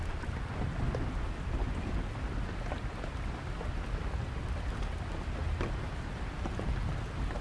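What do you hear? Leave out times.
Heavy rain falling on a canvas tent, the drops ticking on the fabric, over a deep rumble of distant thunder that swells and fades a few times.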